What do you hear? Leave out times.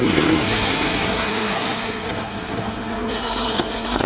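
Aerial fireworks display in a rapid barrage.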